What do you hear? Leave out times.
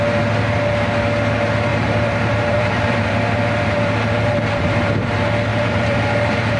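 Concrete mixer truck's diesel engine running steadily as the truck discharges concrete down its chute, with a steady whine over the engine.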